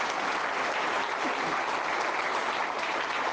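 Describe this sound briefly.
Audience applauding.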